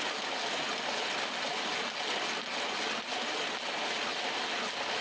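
Small sheet-fed offset printing press running, a steady fast mechanical clatter of its rollers and sheet feed.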